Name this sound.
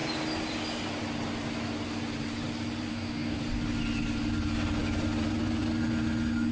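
music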